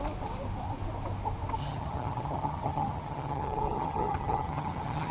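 Chickens clucking, short scattered calls, over a steady low rumble.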